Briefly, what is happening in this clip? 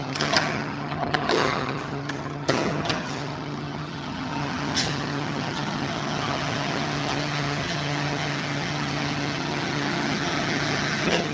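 Steady low mechanical hum of a motor running, over a noisy rumble.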